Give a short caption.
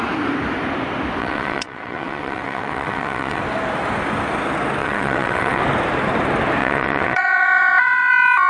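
Two-tone siren of a Volvo XC40 rapid-responder ambulance, alternating between a high and a low tone, over city traffic.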